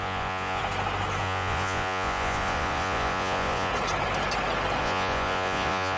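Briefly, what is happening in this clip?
Tractor diesel engine running steadily while its rear-mounted rotary tiller churns ploughed soil.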